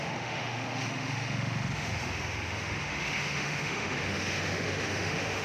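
An engine running steadily with a low hum, a little louder about one to two seconds in.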